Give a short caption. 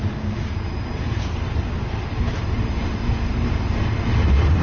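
383 cubic-inch small-block Chevy stroker V8 with a solid roller cam idling loudly and steadily on an engine dyno, a slightly ratty but smooth idle at about 700 rpm.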